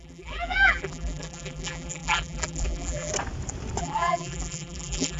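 A cat meowing twice: a short call that rises and falls about half a second in, and a second, quieter one about four seconds in, over faint background noise.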